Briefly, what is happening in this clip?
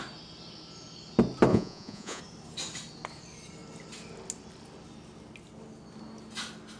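Hibiscus infusion poured through a wire-mesh strainer into a glass bowl.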